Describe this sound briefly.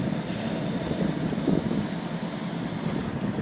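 Wind buffeting the microphone, uneven and strongest low down, over the faint running of a three-car Utsunomiya Lightline tram rolling very slowly, at about 5 km/h, on a track-entry test.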